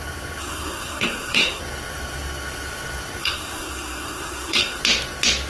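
Sharp metal taps of a thin tool against a new crankshaft front seal, working it flush into the aluminium oil pump housing of a Subaru EJ engine. A pair of taps comes about a second in, a lighter one in the middle, and three in quick succession near the end.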